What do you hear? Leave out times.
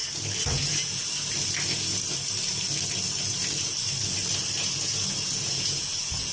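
Tap water running in a steady stream into a bathtub while a brass jug is scrubbed under it with a bristle brush.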